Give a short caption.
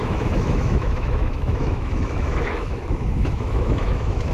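Wind buffeting the microphone of a mountain bike rider's camera, over the rolling of knobby tyres on a packed-dirt trail, with frequent short knocks and rattles from the bike over bumps.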